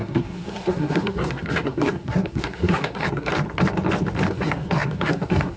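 Screwdriver backing a screw out of a door knob's metal mounting plate: a run of quick, irregular metal clicks and ticks.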